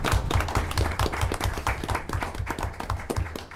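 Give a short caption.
Audience applauding.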